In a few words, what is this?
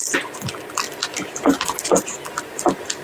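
hand mixer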